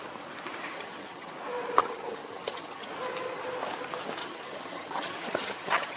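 Insects droning steadily in one continuous high-pitched band, with a few faint clicks and rustles over it and one sharper click about two seconds in.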